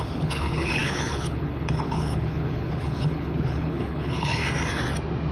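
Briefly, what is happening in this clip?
Steel knife blade drawn along the ceramic rod of a Work Sharp sharpener: a few soft scraping strokes with pauses between them, and small ticks of the blade meeting the rod. These are light honing passes.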